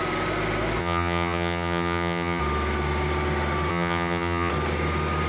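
Diesel farm tractor engine running steadily at low revs under heavy load in a tractor-pulling contest, with a thin, steady high whine over it.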